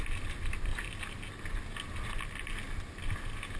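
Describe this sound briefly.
Mountain bike ridden over a rough dirt trail, picked up through a handlebar-mounted camera: a steady low rumble of wind and tyres with frequent rattles and knocks from the bike over bumps.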